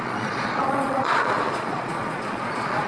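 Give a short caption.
Icelandic horse's hoofbeats on the dirt footing of an indoor arena.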